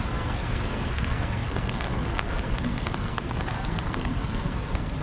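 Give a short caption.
Rainy city street ambience: a steady hiss of rain and of traffic on wet roads over a low rumble, with scattered small ticks of raindrops.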